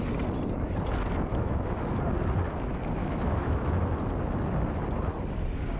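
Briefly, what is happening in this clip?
Wind rushing over the camera microphone with a heavy rumble, mixed with a mountain bike's knobby tyres rolling on a hardpacked dirt trail, and scattered clicks and rattles from the bike.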